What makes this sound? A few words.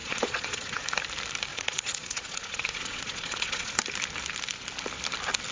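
knife chopping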